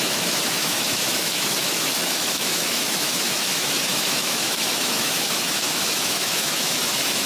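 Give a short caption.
Heavy rain pouring steadily onto a wet asphalt parking lot: a dense, even hiss with no let-up.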